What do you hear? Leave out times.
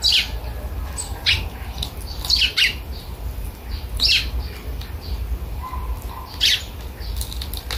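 Eurasian tree sparrows chirping at a seed feeder, in many short, high chirps.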